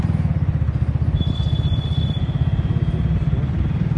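Vehicle engine running steadily with a fast low pulsing, heard from the moving vehicle itself. A thin, high steady tone sounds over it for about two seconds, starting a second or so in.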